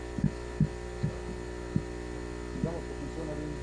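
Steady electrical mains hum from the auditorium sound system, with a few short dull low thumps in the first two seconds.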